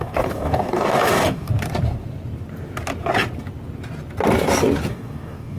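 Cardboard Funko Pop box and its plastic tray rustling and scraping in about four short bursts as the vinyl figure is unboxed.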